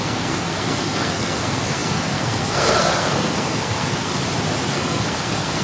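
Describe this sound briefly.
Steady rain falling, an even hiss.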